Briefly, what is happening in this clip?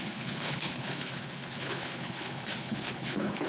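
Package being handled and opened: scattered taps and scrapes of cardboard and packaging, over a steady low hum.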